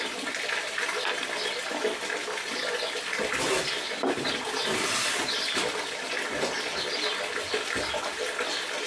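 Light clicks and rustles of white plastic cable ties being handled and threaded around a ficus's roots against a rock, with one sharper click about four seconds in, over a steady background hiss.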